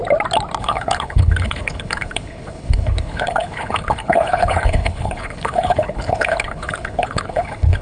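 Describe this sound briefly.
Flowing stream water heard underwater: gurgling and bubbling with many small clicks, and four short, dull low thumps spread through it.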